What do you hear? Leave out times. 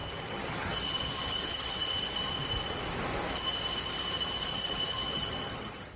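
Altar bells rung at the elevation of the chalice during the consecration.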